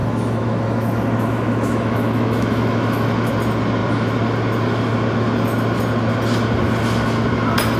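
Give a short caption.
Steady electrical hum and equipment noise of a standing New York City subway car with its doors open, broken by scattered sharp clicks and knocks.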